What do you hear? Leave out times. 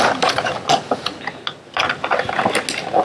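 Scissors snipping at packing tape on a cardboard toy box, with irregular sharp clicks and the rustle and scrape of the box being handled.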